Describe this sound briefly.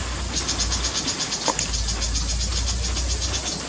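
Insects trilling.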